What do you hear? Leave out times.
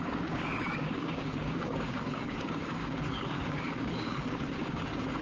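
Small waterfall splashing into a rocky stream: a steady rush of water, with a few faint short chirps now and then.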